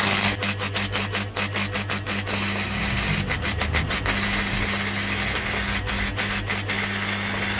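Wire-feed welding arc crackling and sizzling continuously as the printer-mounted welding torch deposits metal onto sheet steel, with a steady low hum underneath.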